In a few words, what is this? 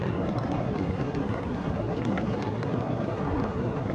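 wind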